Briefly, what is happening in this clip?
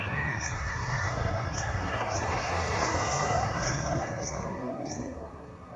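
A motorcycle passing along the road.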